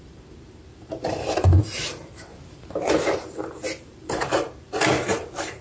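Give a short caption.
Cardboard box being opened and handled: its flaps rustle and scrape in a string of short bursts.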